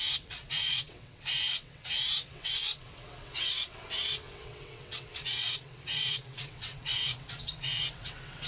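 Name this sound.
shrike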